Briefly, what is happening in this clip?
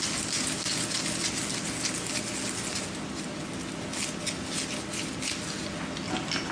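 Disposable gloves crinkling and dough patting as gloved hands press a ball of chocolate cookie dough flat between the palms.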